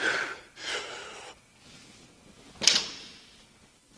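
Two hard, noisy exhales from a weightlifter straining through a heavy lift, then a single sharp knock about three seconds in.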